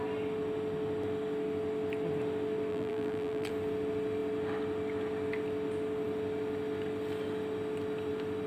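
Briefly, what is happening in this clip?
Steady machine hum.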